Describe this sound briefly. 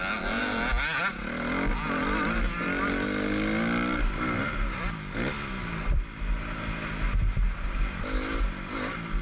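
Honda CRF250 dirt bike's four-stroke single-cylinder engine revving hard.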